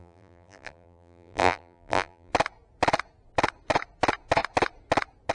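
Airsoft pistol fired in a steady string of single sharp cracks, about a dozen shots at roughly two a second, starting just under one and a half seconds in after a short pause with two faint clicks.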